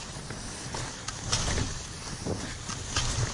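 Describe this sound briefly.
Wind buffeting an action camera's microphone while skiing, with skis hissing and scraping over groomed snow.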